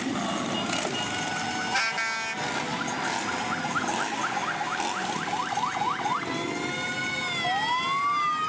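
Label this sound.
siren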